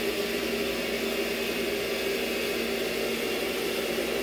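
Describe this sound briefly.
Kirby upright vacuum running with its carpet shampoo attachment, a steady loud motor whir as the machine is worked back and forth over the carpet.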